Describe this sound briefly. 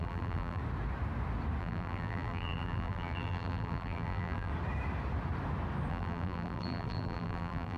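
City street ambience.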